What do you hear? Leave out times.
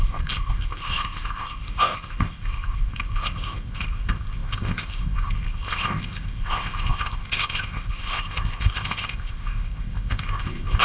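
Sea water sloshing and lapping against the hull and outriggers of a small outrigger fishing boat, with scattered sharp knocks and splashes. A steady faint hum runs underneath.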